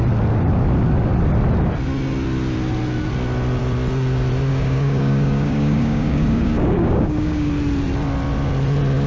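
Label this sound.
motorcycle engine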